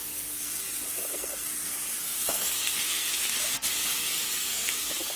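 Thinly sliced onions sizzling steadily in butter in a skillet as they cook down. A slotted spatula is stirred through them, adding light scrapes.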